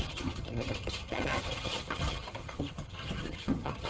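Plastic bag crinkling and a cardboard box being handled as a bagged jersey is pushed into the box, a string of rustles and light knocks with the loudest about one and a half seconds in.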